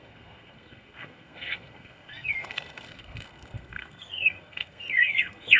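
A small bird chirping: several short high chirps that sweep downward in pitch, starting about two seconds in and coming closer together near the end, with a few faint clicks.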